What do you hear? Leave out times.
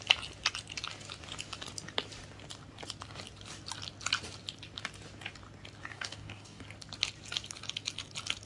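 Welsh corgi chewing and crunching through a whole raw chicken: irregular wet bites and cracks.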